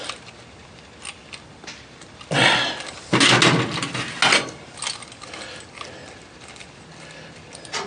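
Small metal clicks and taps of a screwdriver and carburetor parts being handled at a workbench, with a louder stretch of rustling and knocking from about two and a half to four and a half seconds in as a hand passes close to the microphone.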